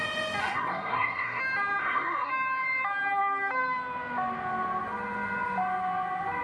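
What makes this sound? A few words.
siren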